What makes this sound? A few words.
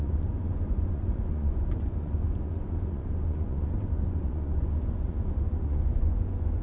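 ambient rumble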